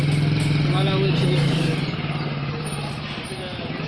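A steady low engine hum, like a motor vehicle idling close by, that fades away over the second half. A faint voice comes in briefly about a second in.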